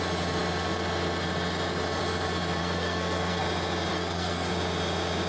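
Ryobi heat gun running, its fan motor giving a steady hum and rush of air as it blows hot air onto heat-shrink tubing.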